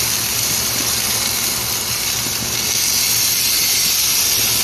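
Pork chops sizzling on a hot grill grate while honey mustard sauce is brushed onto them: a steady hiss that grows a little louder about three seconds in.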